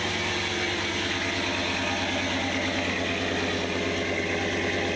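Lifted 2014 Chevy Silverado's engine with an aftermarket cam idling through its exhaust, a steady pulsing idle that does not rev up or down; the cam gives it its choppy lope.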